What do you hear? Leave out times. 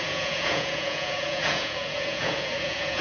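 Bulleid West Country class steam locomotive 34092 City of Wells hissing steadily as it pulls away, with a run of sharp exhaust beats.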